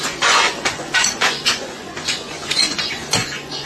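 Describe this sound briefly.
Chopsticks clicking and scraping against ceramic bowls and dishes while eating: a scatter of short, irregular light clinks.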